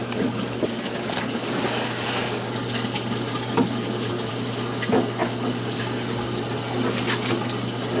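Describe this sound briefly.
Steady water flow in a reef aquarium's sump under the tank, with a steady low hum and scattered light knocks and clicks as equipment and wires are handled inside the wooden cabinet.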